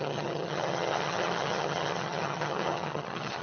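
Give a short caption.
Loose gravel and rocks rushing and sliding down a steep slope as a body tumbles with them, a continuous rough noise.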